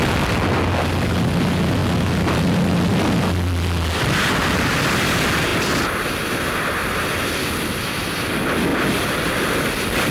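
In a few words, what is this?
wind noise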